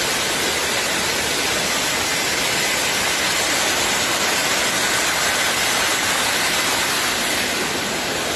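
Fast-flowing floodwater rushing through a street: a steady, even rush of water noise.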